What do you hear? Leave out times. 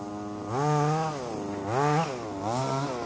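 Several radio-controlled buggies running flat out, their small motors revving up and down again and again with a buzzy, chainsaw-like note that rises and falls in pitch as they race and jump.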